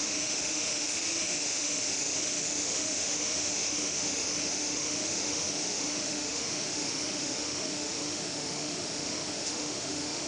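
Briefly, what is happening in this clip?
Steady interior hum of an MTR Kwun Tong Line M-Train, with a constant low tone from the train's running equipment and ventilation.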